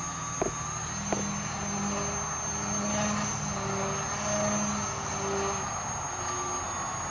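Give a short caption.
Small foam RC delta-wing plane's electric motor and propeller whining and buzzing steadily in flight, the pitch shifting now and then with throttle.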